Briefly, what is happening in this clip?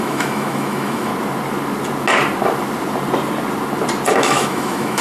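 Handling noise from fingers working monofilament fishing line and a metal jig lure.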